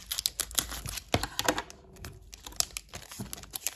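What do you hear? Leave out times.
Foil wrapper of a trading card pack crinkling and tearing as it is opened by hand.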